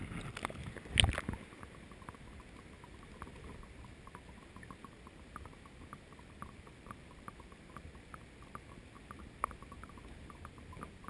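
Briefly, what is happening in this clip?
Waterproofed action camera pushed under the water beside a kayak.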